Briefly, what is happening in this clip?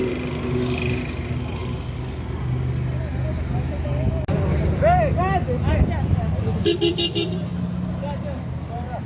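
Roadside traffic: motor vehicle engines running steadily.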